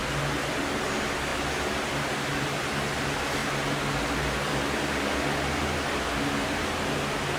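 Steady loud hiss, an even rushing noise with a faint low hum that swells and fades every second or so.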